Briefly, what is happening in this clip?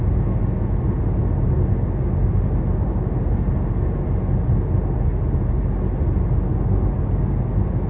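Steady engine and tyre road noise inside a car's cabin at dual-carriageway speed.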